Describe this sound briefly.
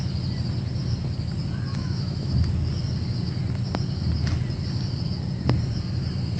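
Steady outdoor insect chorus of crickets chirring, over a low steady background hum. A few sharp, separate clicks stand out now and then.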